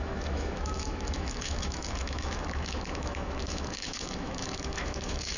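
Shiny foil wrapper of a 2023 Select UFC Hobby trading-card pack crinkling and tearing as it is opened and the cards are pulled out. There are sharp crackles throughout, loudest about three and a half seconds in and again near the end, over a steady low hum.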